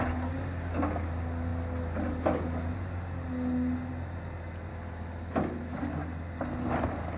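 Demolition excavator's diesel engine running steadily, with a droning hydraulic tone that swells and fades as the arm moves. Scattered sharp knocks and clatters from the attachment and rubble are heard a few times.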